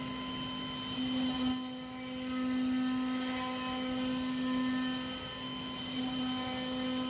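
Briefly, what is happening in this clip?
CNC router spindle running steadily while its cutter mills a pocket in camphor laurel wood: a steady hum with a thin high whine that comes and goes, swelling and dipping a little as the cut loads and eases.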